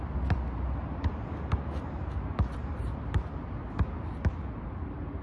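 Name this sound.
basketball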